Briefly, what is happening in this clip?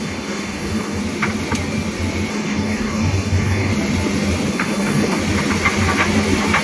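Forestry harvester's diesel engine and hydraulics running with a steady low drone as the processing head feeds and delimbs snow-covered logs.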